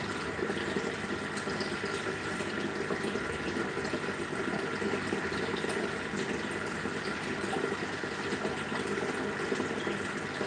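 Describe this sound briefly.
Aquarium air stones bubbling steadily: a continuous rush of air bubbles rising through the water and breaking at the surface.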